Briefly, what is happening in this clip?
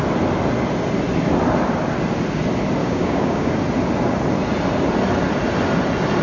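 HDPE film recycling washing line running: steady, loud machinery noise with water churning in the hot washing tank.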